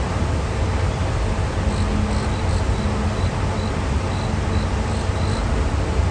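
An insect chirping: short, high chirps repeated at uneven intervals, over a steady low rumble.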